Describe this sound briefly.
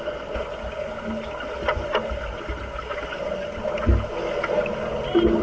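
Underwater sound of an underwater rugby game picked up by a submerged camera: a steady hum with bubbling and many irregular dull knocks and bumps from players and scuba divers moving through the water.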